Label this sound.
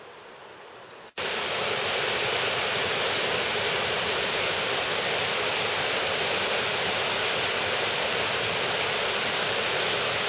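river rapids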